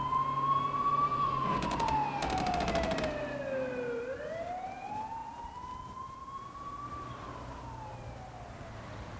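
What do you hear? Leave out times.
Emergency vehicle siren wailing.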